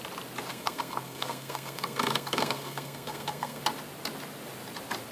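Scattered key presses on a computer keyboard: faint separate clicks, with a quicker flurry about two seconds in.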